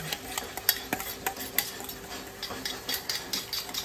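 A spoon whisking a yogurt-and-besan spice paste in a bowl, clicking against the bowl's sides in quick, irregular strokes. The curd is being beaten smooth so it won't split in the curry.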